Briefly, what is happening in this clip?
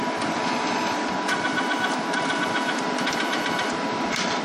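Sony UY-S100 film scanner's motors drawing a film strip into the carrier.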